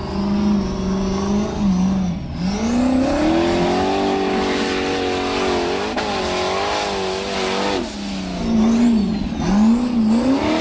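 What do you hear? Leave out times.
Formula Offroad buggy's engine revving hard under load on steep dirt climbs, the pitch rising and falling again and again in quick blips.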